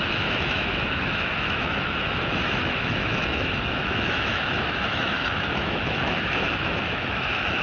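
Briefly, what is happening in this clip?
Steady outdoor background noise picked up by the nest camera's microphone: an even hiss with a constant high-pitched band running through it and no distinct calls or events.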